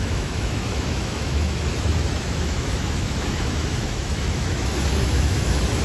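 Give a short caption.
Steady rushing of a whitewater creek tumbling over rocks.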